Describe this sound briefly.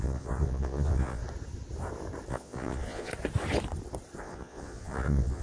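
Footsteps crunching through deep snow in an irregular walking rhythm.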